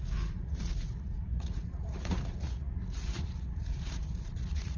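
Thin plastic wrapping crinkling and rustling in irregular bursts as it is handled and pulled off a new printer.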